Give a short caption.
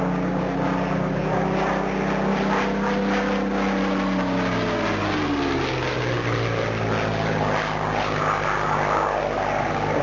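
Propeller aircraft engine drone of a plane flying past.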